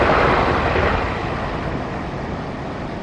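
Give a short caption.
A train passes the station.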